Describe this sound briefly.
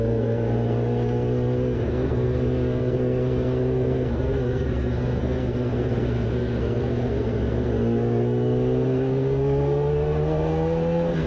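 Sportbike engine heard close from on board, running at low road speed. Its pitch climbs a few times as it pulls.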